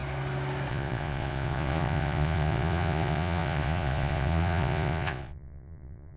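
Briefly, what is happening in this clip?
John Deere compact excavator's diesel engine running steadily under work.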